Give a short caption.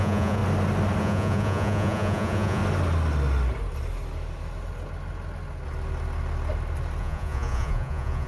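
CASE 1150E crawler dozer's diesel engine working as it pushes up pine stumps, its steady note swelling under load and easing off several times as the blade bears on and backs off.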